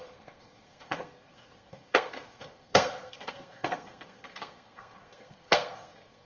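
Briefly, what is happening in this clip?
Checker pieces clacking as they are set down and picked up on a wooden checkerboard: about six sharp knocks at irregular intervals.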